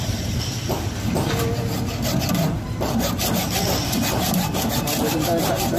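Hacksaw cutting through a heavy 250 mm² THHN stranded cable, a rapid series of back-and-forth rasping strokes.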